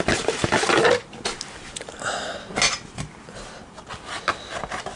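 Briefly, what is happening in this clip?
Cardboard card box and its sleeve being handled: scraping and rustling.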